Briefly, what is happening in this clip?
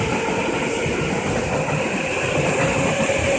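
Tobu 9000-series electric train pulling out and accelerating. Its motors whine in tones that rise steadily in pitch over the rumble and clatter of the wheels on the rails, which grows louder as it speeds up.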